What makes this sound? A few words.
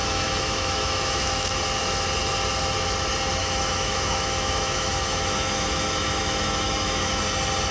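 hum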